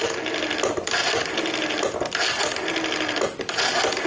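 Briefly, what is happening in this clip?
Rotary dial of a Western Electric 302 desk telephone being pulled round and let go, digit after digit. It gives repeated clicks and a short falling whir each time the dial spins back to rest, as the number is dialed out.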